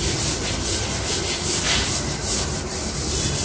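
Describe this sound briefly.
Chalkboard eraser rubbing over a chalkboard in repeated back-and-forth strokes, wiping the chalk writing off; a faint, scratchy brushing.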